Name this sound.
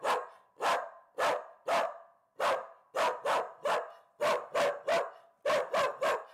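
dog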